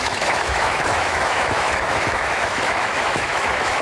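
Studio audience applauding, a dense, steady clapping that holds at one level throughout.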